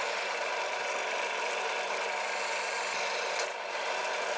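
Drill press running steadily while its bit bores through a flat steel bar, a continuous grinding hum.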